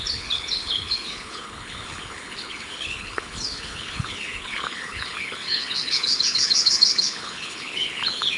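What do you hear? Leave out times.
Several songbirds singing in woodland: short chirps and phrases.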